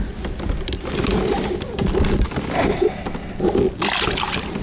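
Handling knocks and a low thump against the plastic kayak while a largemouth bass is held, then a splash about four seconds in as the bass is dropped back into the water.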